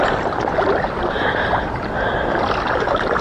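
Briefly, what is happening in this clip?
Lake water sloshing and lapping around the legs of people wading through shallow current, with scattered small splashes and clicks.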